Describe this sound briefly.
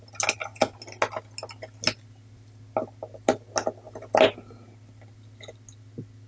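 Scattered small clicks, taps and brief rustles of parts being handled and fitted into a partly assembled smartphone: the motherboard set into the frame and flex-cable connectors pressed into place.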